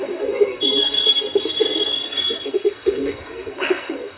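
Domestic pigeons cooing, a continuous run of low pulsing coos.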